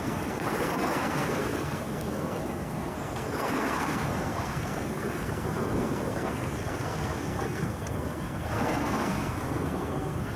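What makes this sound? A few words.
waves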